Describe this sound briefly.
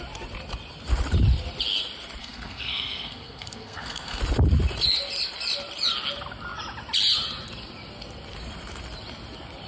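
Rose-ringed parakeets giving short high calls and chirps.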